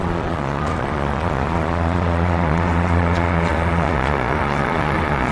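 A steady low engine-like hum over an even background rush, fading out near the end.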